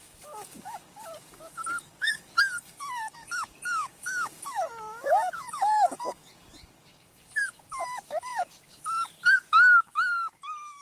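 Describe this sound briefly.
A 4½-week-old puppy whining and whimpering in short, high calls that bend up and down in pitch.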